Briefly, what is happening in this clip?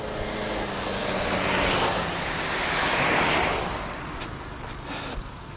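A car passing close by on the road.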